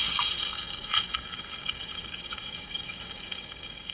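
Liquid fizzing and dripping with scattered small clicks and one sharp click about a second in, fading away to near silence: the sound of a freshly opened carbonated drink.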